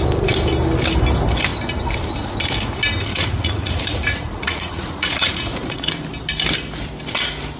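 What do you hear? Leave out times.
Metal shovel scraping and striking stony ground, with irregular sharp clinks.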